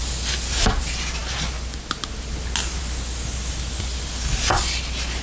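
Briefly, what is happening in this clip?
Gloved hands handling iPhone 12 mini handsets and peeling the paper wrap off a screen: scattered light clicks and taps.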